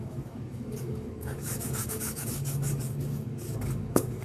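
Polystyrene foam cutout pieces being handled and rubbed, giving a run of quick scratchy strokes in the middle, then a sharp click near the end.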